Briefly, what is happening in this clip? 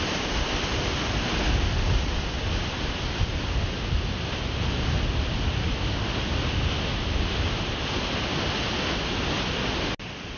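Roar of floodwater from a dam's flood-control release, a huge muddy jet churning and crashing into the outlet basin, with a deep rumble under a steady rush.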